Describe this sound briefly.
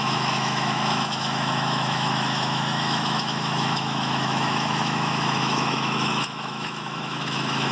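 Riding lawn mower engine running steadily as it tows a train of ride-on toy cars and a lawn sweeper, over a steady hiss.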